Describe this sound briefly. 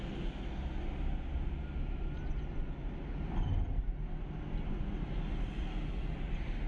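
Steady engine and tyre noise inside a moving car's cabin on the highway.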